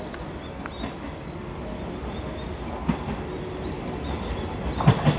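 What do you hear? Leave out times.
381 series electric limited express train approaching and passing at high speed.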